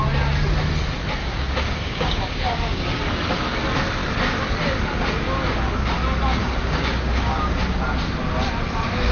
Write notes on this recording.
Trafficking buns sound, Sony PCM D50+ Soundman OKM II